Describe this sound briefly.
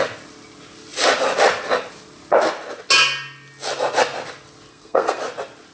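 Kitchen knife chopping white radish on a wooden cutting board.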